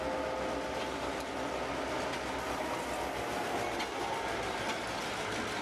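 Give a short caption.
A pair of Irish Rail 121 Class diesel locomotives running light past at close range, their EMD two-stroke diesel engines sounding steadily with a slowly shifting pitch.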